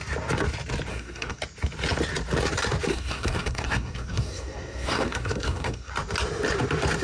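Paper budget envelopes and banknotes rustling and crinkling as they are handled, with scattered sharp clicks and taps.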